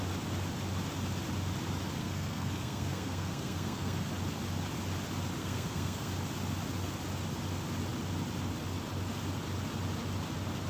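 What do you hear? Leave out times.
Boat engine running steadily at speed, a low hum under the loud rush of the churning wake and wind behind the hull.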